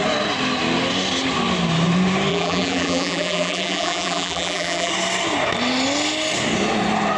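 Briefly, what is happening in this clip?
Drift car's engine revving up and down as it slides sideways through the corners, over a steady hiss of screeching tyres.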